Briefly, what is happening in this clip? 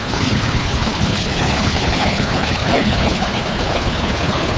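Waterfall.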